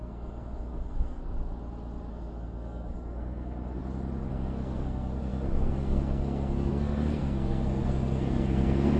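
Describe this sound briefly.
Ram 5500 tow truck's Cummins diesel engine pulling at low speed on a muddy track, a steady drone.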